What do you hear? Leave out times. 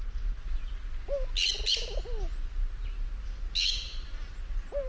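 Barbary dove (ringneck dove) cooing.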